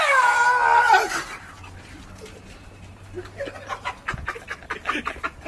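A person's long, high-pitched howl lasting about two seconds: it rises, dips and then holds steady before breaking off. Faint short voice sounds and clicks follow.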